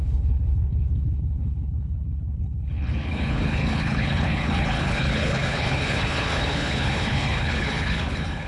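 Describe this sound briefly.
Older Chevrolet pickup truck's engine running with a steady low rumble as the truck drives through the field.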